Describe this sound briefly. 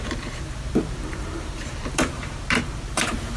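Baling wire being twisted and bent by hand.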